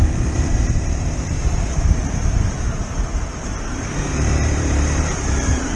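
Motorcycle engine running while riding, with wind rushing over the microphone. The engine note is strongest at the start, eases through the middle, and comes back up about four seconds in.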